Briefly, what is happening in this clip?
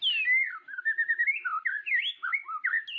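White-rumped shama singing.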